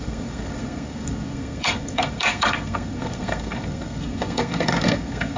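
Sharp metallic clicks and taps of bolts being fitted into the metal tilt-mechanism plate under an office chair seat: a quick group of four about one and a half seconds in, then scattered softer clicks near the end.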